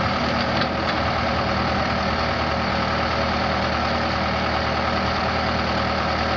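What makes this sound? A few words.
backhoe engine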